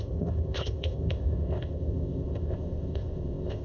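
A person drinking from an aluminium can, with a few short, scattered clicks of swallowing and lip sounds over a steady low hum.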